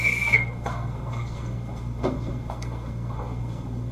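A child blowing a small whistle: one steady high note with breathy air around it, which stops about half a second in. After it, only quiet room sound with a low hum.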